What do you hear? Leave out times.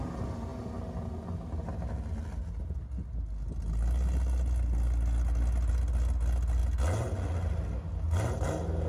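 E85-tuned 2011 Chevy Caprice's 6.0L LS V8, breathing through long-tube headers and a Solo Performance exhaust, being free-revved with the car standing still.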